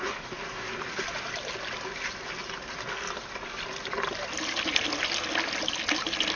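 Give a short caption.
Water running from a pipe spout into a plastic bucket as rice is rinsed by hand.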